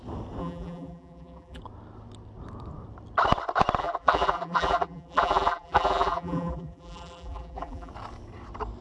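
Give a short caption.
Footsteps running through grass and leafy undergrowth.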